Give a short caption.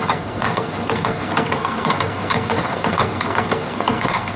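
Wilesco D24 model steam engine running fast, a steady mechanical whirring hum from its spinning flywheel and drive.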